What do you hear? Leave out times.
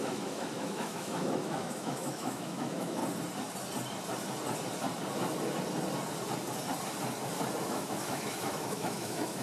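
Steam locomotive 3642 and its train of wooden passenger carriages passing close by, with steam hiss and a steady clatter of carriage wheels over the rail joints.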